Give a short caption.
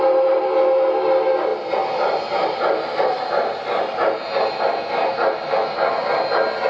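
MTH Premier New York Central Mohawk O-gauge model locomotive's onboard sound system.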